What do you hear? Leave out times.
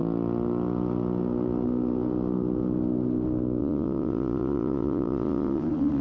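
Honda MetRuck scooter engine running at road speed, heard from a helmet-mounted camera under heavy wind noise.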